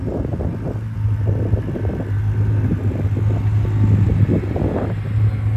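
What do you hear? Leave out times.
Polaris RZR side-by-side buggy engines running.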